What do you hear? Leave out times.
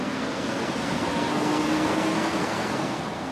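Blizzard wind howling: a steady rush with a wavering moan that slides up and down.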